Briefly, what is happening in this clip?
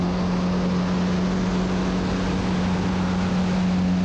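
A radio-controlled model airplane's motor and propeller heard from a camera mounted on the plane in flight: a steady droning tone over a rush of wind.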